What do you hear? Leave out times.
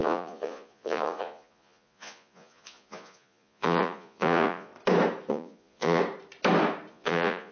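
Blade of a freshly forged torsion-bar steel kitchen knife chopped again and again into a wooden workbench edge, a test of whether the edge chips.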